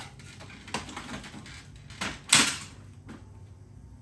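Plastic clicks, knocks and rattles of the car's front grille being pried and worked loose by hand, with a short louder clatter about two and a half seconds in.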